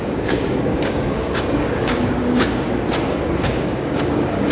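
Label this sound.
footsteps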